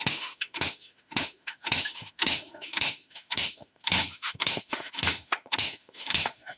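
Long thin sticks beating a heap of loose dyed fibre to loosen and fluff it: a sharp whack about twice a second, each followed by a short swish, with some lighter strokes in between.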